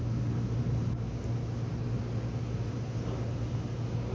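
Electric subway train heard from inside the passenger car: a steady low hum with an even rumble of the running train.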